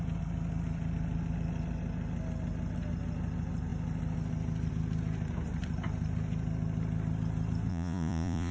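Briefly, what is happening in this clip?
Hyster forklift's engine running steadily as it drives with a loaded pallet on its forks.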